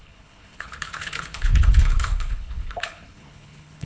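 Typing on a computer keyboard: a run of key clicks between about one and three seconds in, with a low thump in the middle of it.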